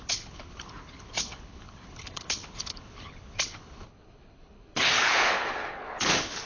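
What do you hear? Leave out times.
Gunfire on a shooting range: scattered sharp cracks and clicks.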